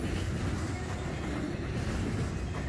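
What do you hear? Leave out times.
Double-stack intermodal freight train's loaded well cars rolling past: steady loud rumble and clatter of steel wheels on the rails.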